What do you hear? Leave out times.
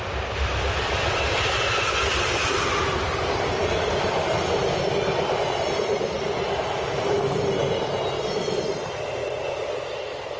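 VIA Rail passenger train passing at speed. First comes the diesel locomotive's deep rumble with a falling whine as it goes by.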